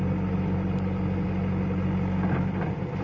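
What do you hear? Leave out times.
JCB 3DX backhoe loader's diesel engine running, louder in long stretches as the backhoe arm works.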